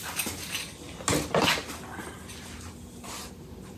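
A few soft knocks and rustles from the camera being handled and moved, the loudest pair about a second in, then quiet room tone with a faint steady hum.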